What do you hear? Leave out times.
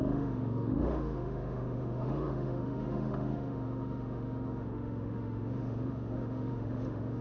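Yamaha Ténéré 700 parallel-twin engine running as the motorcycle rides along a loose gravel road, its note rising and falling with the throttle, with a few short knocks.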